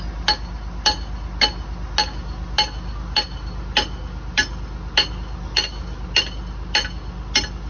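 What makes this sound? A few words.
wrench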